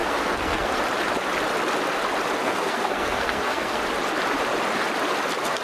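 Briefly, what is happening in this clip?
Shallow creek rushing and burbling over rocks, a steady water noise.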